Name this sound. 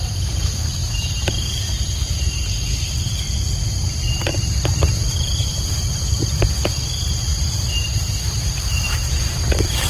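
insects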